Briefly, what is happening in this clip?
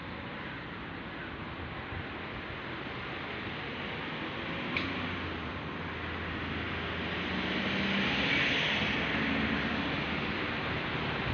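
Steady road traffic noise, a hiss of passing cars.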